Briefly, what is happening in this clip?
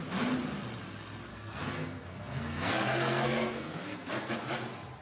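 Monster truck engine revving in repeated bursts.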